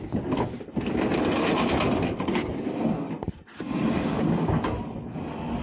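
Scraping and knocking as a solar panel is hauled up and handled on a corrugated metal roof, with sharp clicks throughout and a brief lull about halfway through.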